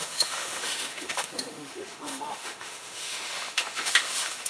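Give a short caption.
Scattered faint clicks and rustles of hooves and boots shifting on leaf-covered ground as a miniature zebu cow has its back foot held up.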